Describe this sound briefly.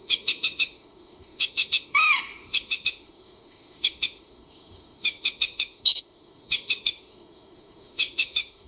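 Bird calls.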